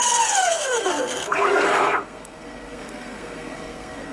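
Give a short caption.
Stepper motor of a DIY CNC micro lathe's axis drive making a rapid move.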